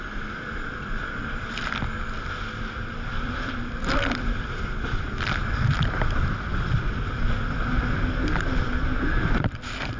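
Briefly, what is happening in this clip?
Jet ski engine running at speed, its pitch rising and falling as the throttle changes, with splashing water and repeated thuds as it crosses choppy sea.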